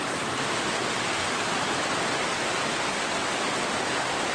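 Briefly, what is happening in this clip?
Fast-flowing muddy stream water rushing and churning steadily.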